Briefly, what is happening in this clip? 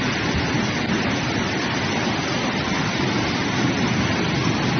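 Loud, steady rush of a river in flood, an even roar of fast-moving water.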